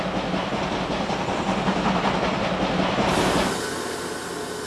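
Steam train running on the rails, a dense rumble and clatter. After about three and a half seconds it stops, and a quieter steady hum remains.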